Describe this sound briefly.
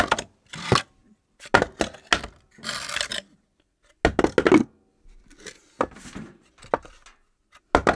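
Objects dropped on a floor one after another, each landing as a sharp impact with a short clatter.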